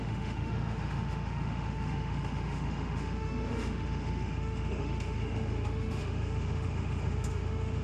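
Ambulance engine idling steadily, with a few faint clicks over it.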